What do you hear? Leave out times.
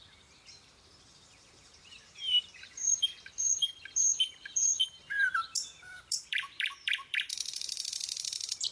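A nightingale singing: four loud phrases with short pauses between them. Each phrase opens with a few separate whistled notes, speeds into fast repeated notes, and ends in a rapid dry rattle.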